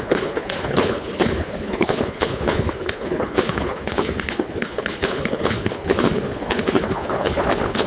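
Funke Corolla-Blue 30 mm compound firework firing its shots one after another: an irregular run of launch thumps and bursting cracks, several a second.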